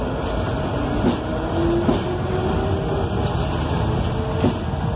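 Tatra-Smíchov-built EMU 89.0 electric railcar set rolling past: a steady low rumble with a faint whine that rises in pitch, and a few sharp knocks from the wheels on the track.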